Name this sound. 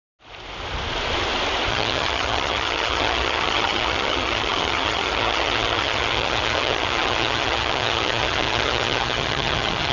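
river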